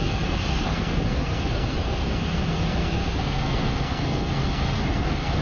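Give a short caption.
KTM 790 Duke's parallel-twin engine running at a steady cruise, mixed with a constant rush of wind and road noise.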